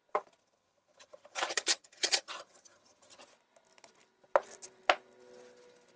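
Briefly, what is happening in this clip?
Metal parts of a 1972 Johnson 20 HP outboard powerhead being taken apart by hand: scattered clinks, knocks and scrapes of bolts and cover plates.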